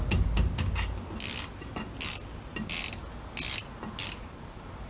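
Socket ratchet loosening the 10 mm bolts that hold a drum-brake wheel cylinder to the backing plate: a few light clicks, then five short ratcheting bursts about two-thirds of a second apart.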